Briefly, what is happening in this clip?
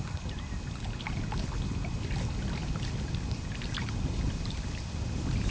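Wind buffeting the microphone, a steady low rumble, with faint short ticks and chirps scattered through it.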